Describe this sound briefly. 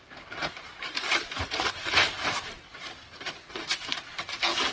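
Dry leaf thatch at a roof eave rustling and crackling as it is pulled and trimmed by hand.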